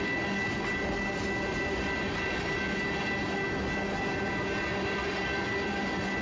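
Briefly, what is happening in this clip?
Freight train tank cars rolling past: a steady rumble and clatter of steel wheels on the rails, with a steady high-pitched ringing tone held over it.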